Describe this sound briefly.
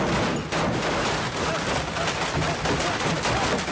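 Frogs raining down: a loud, dense barrage of thuds and splats as they hit car bodies and the wet pavement.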